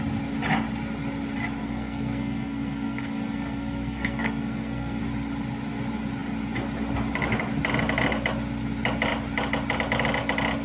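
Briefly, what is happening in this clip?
Volvo crawler excavator's diesel engine running steadily.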